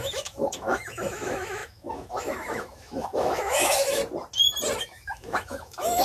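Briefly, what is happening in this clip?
Newborn piglet squealing as it is held up by the legs and injected with iron.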